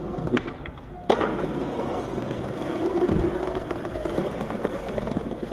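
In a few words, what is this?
skateboard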